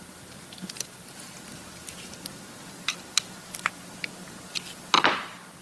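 Small sharp clicks and taps of Graco Fusion AP spray gun parts being handled and picked at by gloved hands with a small metal tool. About a dozen scattered clicks, with one louder clack a little before five and a half seconds in.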